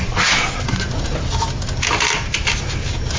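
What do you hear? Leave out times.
Hand tools knocking and scraping on the metal of a golf cart's driven clutch, in irregular clanks, clicks and rattles, with a short pause late on.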